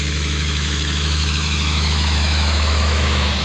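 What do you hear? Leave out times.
Ford TW-25 tractor's turbocharged six-cylinder diesel engine working hard as it drives up close, growing louder.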